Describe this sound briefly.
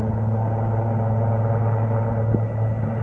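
Denel Rooivalk attack helicopter flying a display pass.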